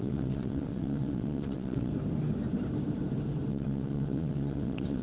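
Steady low rumble inside the passenger cabin of an Airbus A340-600 on the ground, its four Rolls-Royce Trent 500 engines running. A few faint clicks about four and a half seconds in.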